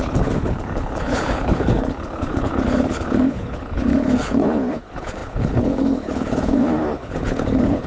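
Beta 250 RR two-stroke enduro motorcycle with a Beta Factory exhaust by FMF, revving up and down under load on a rocky climb. The throttle briefly closes about 5 and 7 seconds in, and there are scattered knocks.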